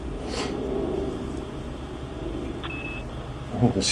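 Open telephone line left on hold, heard over a phone speaker: steady background hum and hiss, a short rustle about half a second in, and a brief high beep about three seconds in.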